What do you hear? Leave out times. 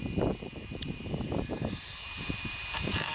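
Dremel rotary tool running at high speed with a pointed bit, grinding down cured Flex-Tec HV epoxy filler at a wooden window-frame joint. A steady high motor whine under rough grinding noise that swells and fades as the bit bites into the epoxy and wood.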